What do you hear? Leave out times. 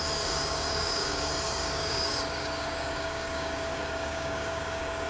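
Crankshaft grinder set up to reface engine valves, running with its stone grinding the face of a stainless intake valve.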